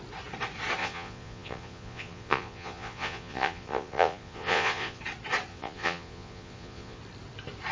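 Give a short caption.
A man eating close to the microphone.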